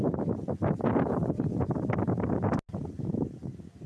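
Wind buffeting the microphone: a loud, gusty rumble that cuts out for an instant about three seconds in.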